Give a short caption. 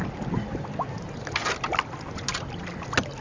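Kayak paddle strokes: the blades dipping and splashing, with water trickling off them, in short, irregular splashes.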